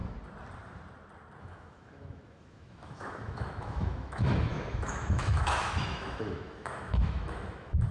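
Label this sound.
table tennis ball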